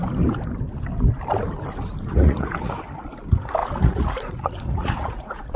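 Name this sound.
water splashing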